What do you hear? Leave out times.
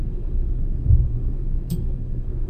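Computer mouse button clicking.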